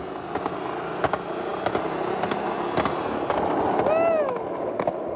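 Skateboard wheels rolling fast over pavement, a steady rumble with sharp clicks every half second or so. It grows a little louder toward the middle. A single drawn-out voice call comes about three and a half seconds in.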